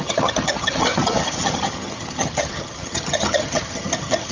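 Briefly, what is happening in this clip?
Palette knife dabbing and scraping thick oil paint onto a canvas board: faint, irregular small taps and scrapes, with a few sharper clicks.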